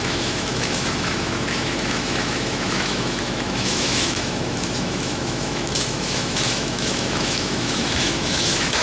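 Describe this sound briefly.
Gloved hands handling and salting a raw whole chicken on a plastic sheet: faint rustling over a low steady hum.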